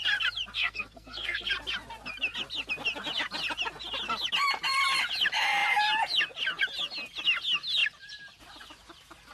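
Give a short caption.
A flock of domestic chickens clucking continuously, many birds calling over one another.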